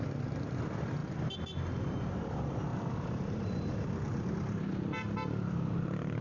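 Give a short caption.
Steady drone of a small motorcycle engine riding through street traffic.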